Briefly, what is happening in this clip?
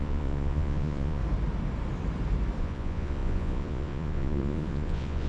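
A steady low rumble with a faint hiss over it, even throughout.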